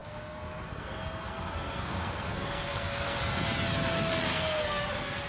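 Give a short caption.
E-Sky King 2 electric RC helicopter in 3D flight.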